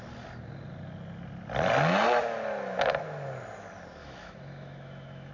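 BMW 335i's turbocharged inline-six idling through its exhaust, blipped once about one and a half seconds in. The revs climb and fall straight back, with one sharp crack from the exhaust as they drop, then it settles back to a steady idle.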